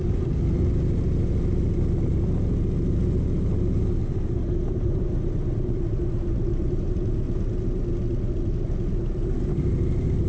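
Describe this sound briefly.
Motorcycle engine running steadily at low road speed in slow traffic, a continuous low rumble heard from the rider's own bike.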